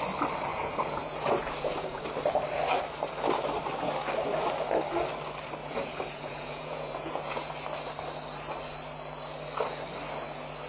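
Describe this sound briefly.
Ambient sound of a herd of African elephants drinking at a waterhole: scattered scuffs, knocks and splashes from the animals at the muddy edge.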